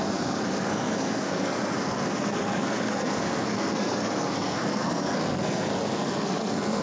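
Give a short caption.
Steady drone of a Cessna 208B Caravan's single turboprop engine and propeller in flight, heard inside the cockpit: a constant low hum under a loud rush of engine and air noise.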